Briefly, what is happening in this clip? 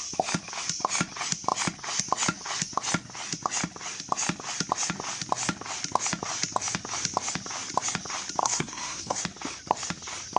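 Small plastic toy hand pump being worked fast to inflate a latex balloon.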